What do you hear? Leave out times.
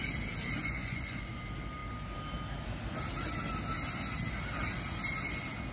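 Freight train of hopper wagons rolling past on steel rails.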